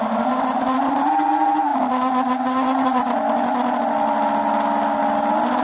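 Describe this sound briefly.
FPV quadcopter's electric motors and propellers whining, heard from the action camera mounted on the drone.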